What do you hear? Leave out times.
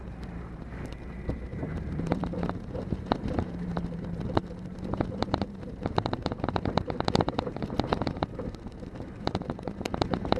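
Vehicle engine running, heard from inside the cabin, with a dense run of knocks and clatters as the vehicle is driven hard over rough, wet gravel ground.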